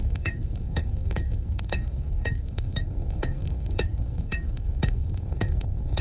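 Blacksmith's hammer striking an anvil in a steady rhythm: about two ringing blows a second with lighter taps between them, over a low steady hum.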